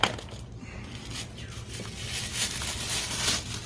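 Toy packaging being torn open along a perforated line, with ripping and crinkling rustles and a sharp snap just after the start.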